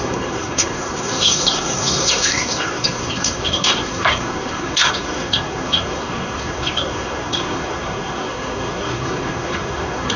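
Luchi deep-frying in hot oil in a steel karahi: a steady sizzle with sharp crackles and pops, thick in the first half and thinning to an even sizzle.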